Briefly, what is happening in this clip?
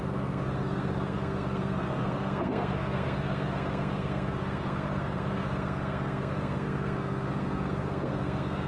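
Steady, even hum of the pond aerator's motor, unchanging in pitch.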